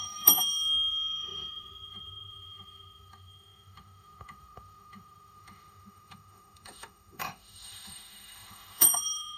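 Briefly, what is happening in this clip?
Bell of a Warmink Friese tailed wall clock striking.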